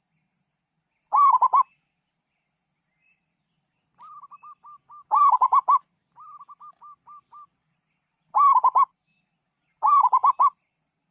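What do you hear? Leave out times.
Local-strain zebra dove (perkutut) singing.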